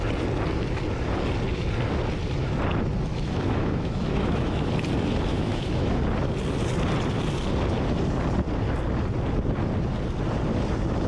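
Steady wind rushing over the microphone of a camera riding on a racing bicycle, with a few faint knocks from the bike.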